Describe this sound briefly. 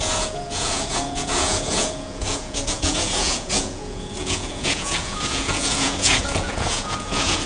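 Hands sweeping and rubbing loose coloured sand across a sheet of sticker paper: a dry, scraping hiss broken by many small scuffs.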